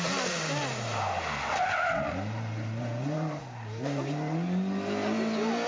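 Rally car engine dropping in revs as it brakes for a bend, with a brief tyre squeal about one and a half seconds in. It then accelerates hard away, the revs climbing through a gear change.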